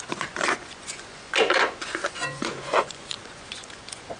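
A hand handles the plastic EEC test diagnostic connector and its cover, making a string of clicks, taps and rustles, loudest about one and a half seconds in.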